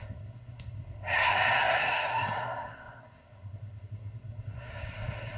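A woman breathing deeply and slowly: a soft breath in through the nose, then a long exhale out through the mouth, like a sigh, that fades away over about two seconds, then another breath in near the end.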